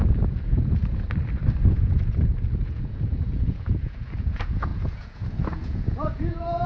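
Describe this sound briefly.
Wind buffeting an action camera's microphone while riding a mountain bike down a rough dirt forest trail, with a steady low rumble and frequent small rattles and knocks from the bike over the ground.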